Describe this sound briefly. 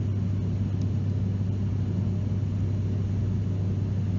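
Cabin noise of an ATR 72 turboprop airliner in flight: the propellers' incredibly loud, steady drone with a strong low hum.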